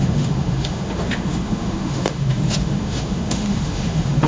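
Scattered metal clinks and knocks from the BMW E30 rear subframe and trailing-arm assembly being worked apart by hand, a few sharp taps about a second apart, over a steady low hum.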